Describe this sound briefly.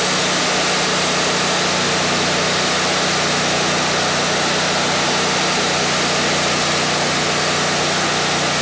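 Wood-Mizer LT40 band sawmill running, its band blade sawing lengthwise through a poplar cant with a steady engine note under a dense hiss.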